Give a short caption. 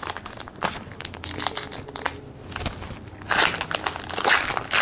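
A baseball card pack's wrapper being crinkled and torn open by hand: small crackles throughout.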